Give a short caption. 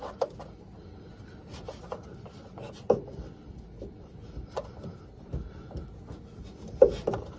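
Old suspension damper being worked loose and pulled out of a Hoover Vision HD washing machine: irregular clicks, knocks and scraping of plastic parts.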